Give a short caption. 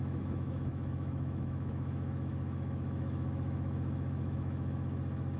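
A fishing boat's engine running steadily at idle, a low, even drone that holds the same pitch and level throughout.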